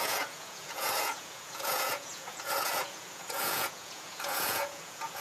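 Slow, regular rasping strokes of a hand file or rasp worked over an object, about one stroke a second, seven strokes in all.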